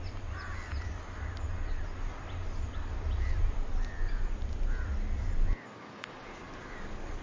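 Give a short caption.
Several birds calling, many short chirps and calls at different pitches, over a steady low rumble.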